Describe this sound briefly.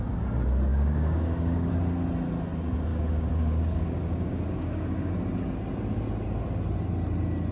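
Caterpillar 740 6x6 articulated dump truck's diesel engine pulling away.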